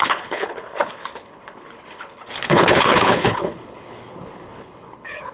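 A run of sharp plastic clicks and clatter, then a loud clattering crash at a plastic swing-top trash can about two and a half seconds in. Near the end, a house cat gives one short meow.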